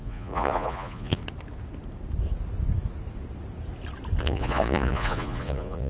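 Water splashing and sloshing around a kayak in two bursts, about half a second in and again around four seconds in, with a single sharp click between them.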